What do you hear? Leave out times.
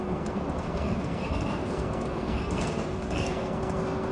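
Tram running along its track, heard from on board.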